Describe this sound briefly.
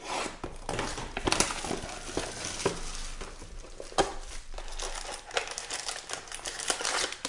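Hands opening a cardboard hobby box of trading cards and pulling out its foil-wrapped packs: the box flaps tear open and the wrappers crinkle and rustle as the packs are handled and stacked, with a few sharp clicks.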